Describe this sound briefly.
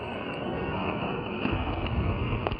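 Water rushing and splashing through an enclosed tube water slide as the rider reaches the exit.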